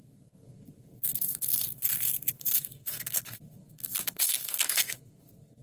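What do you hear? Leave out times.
Small paper and plastic wrappers crinkling and tearing as they are opened by hand.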